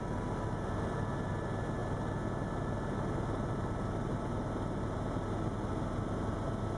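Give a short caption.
Helicopter engine and rotor drone in flight, heard from inside the cabin: a loud, steady noise with a strong low hum.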